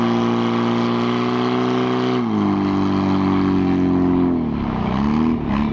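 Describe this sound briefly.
Portable fire pump's petrol engine in a firefighting-sport fire attack.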